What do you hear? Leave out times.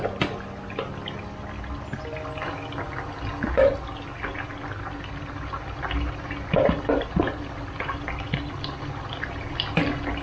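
Blended chili paste frying in hot oil in a non-stick wok, bubbling and sizzling steadily.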